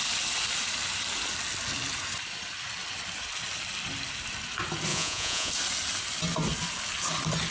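Chicken pieces sizzling as they fry in butter in a stainless steel pot, a steady hiss. A metal spoon stirs them, clinking against the pot, a few sharp knocks in the second half.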